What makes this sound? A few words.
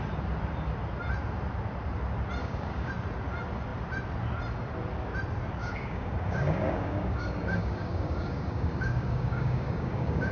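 animal call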